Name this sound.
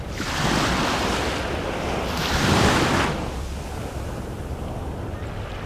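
ocean waves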